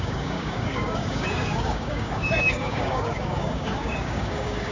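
Street crowd of marchers with many voices talking over one another, over steady traffic noise and a low rumble.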